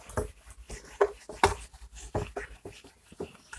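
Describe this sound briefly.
Whiteboard duster wiping across the board in many short, irregular rubbing strokes, faint.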